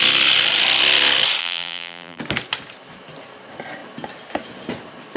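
Electric fillet knife buzzing for under two seconds as it cuts through a crappie fillet on a wooden board, followed by scattered knocks and taps of the knife and hands on the board.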